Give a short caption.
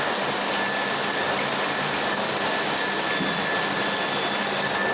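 Dry-cleaning machine running a cycle: a steady rushing, splashing hiss of solvent spraying and sloshing inside the drum, over a low steady hum and a faint steady whine.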